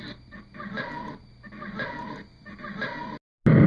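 Short pitched cries, repeated about every half second on an old film soundtrack. They cut off about three and a half seconds in, and after a brief gap a much louder noisy burst begins near the end.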